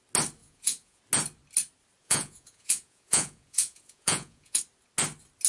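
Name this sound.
hammer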